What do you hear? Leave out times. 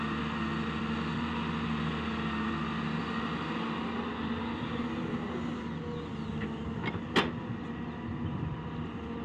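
Volvo EW130 wheeled excavator's diesel engine running steadily under hydraulic load while it digs and swings the boom. A single sharp knock comes late on and is the loudest sound.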